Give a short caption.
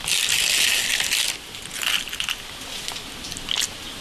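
Crushed ice crunching and clinking as it is pressed and arranged by hand on a plate lined with lettuce leaves, in several short bursts.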